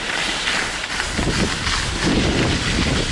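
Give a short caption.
Wind buffeting the camera microphone while skiing downhill, with the skis scraping and hissing over packed snow.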